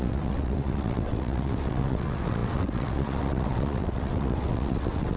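Steady road and wind noise of a car being driven, a low rumble that stays even throughout.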